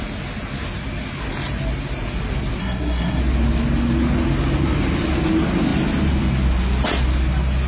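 Motorbike engine running with a low rumble that grows louder partway through. A single sharp click about seven seconds in.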